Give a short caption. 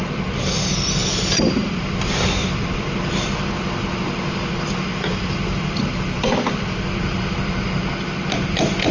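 Hammer tapping a punch against the steel head of a backhoe hydraulic cylinder, driving it past its snap ring. A few scattered blows come first.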